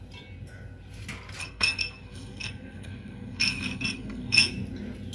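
A spoon clinking against small steel spice cups and a glass on a steel plate: several short, ringing clinks spread over a few seconds.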